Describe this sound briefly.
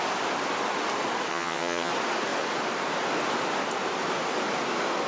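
Niagara River whitewater rapids rushing past close by: a loud, steady wash of churning water.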